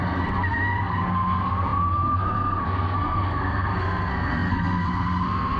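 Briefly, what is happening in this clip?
Dirt-track race car's V8 engine running hard on the track, heard loud from inside the cockpit, its pitch rising and falling with the throttle through the laps.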